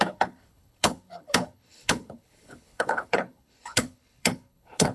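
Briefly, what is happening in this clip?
Hammer blows struck over and over.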